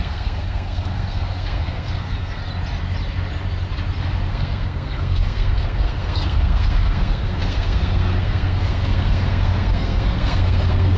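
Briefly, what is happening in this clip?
An approaching Pakistan Railways diesel locomotive hauling a passenger train: a deep, steady engine drone that grows gradually louder as the train draws near.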